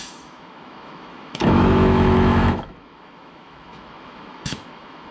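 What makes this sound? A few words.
air compressor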